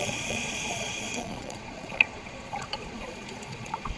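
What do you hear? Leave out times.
Underwater sound of a scuba diver breathing on a regulator over a constant watery background.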